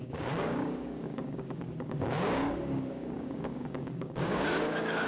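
Car engine idling and revving three times, the pitch climbing with each rev, then cutting off suddenly near the end.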